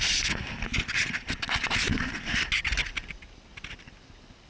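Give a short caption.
Handling noise from a camera being moved about and laid down on sand.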